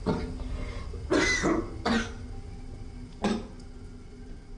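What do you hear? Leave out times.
A man coughing.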